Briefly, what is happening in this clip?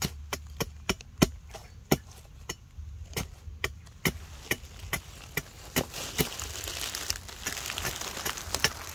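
Machete blade cutting and whittling a wooden stick.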